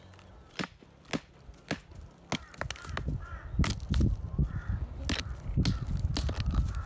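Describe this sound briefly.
A hammer striking a bauxite rock outcrop.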